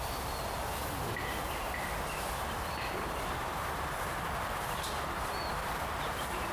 the wind, Traffic Sound, Tourists
Zoom H2n MS +XY